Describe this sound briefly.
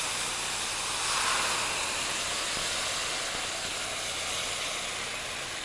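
Marinade poured into a hot stainless steel pan of pan-fried tofu, sizzling and steaming.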